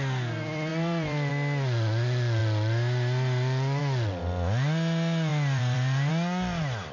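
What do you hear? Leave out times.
Two-stroke chainsaw mounted in a mini chainsaw mill, ripping a spruce log lengthwise into boards, its engine speed rising and falling as it works under load.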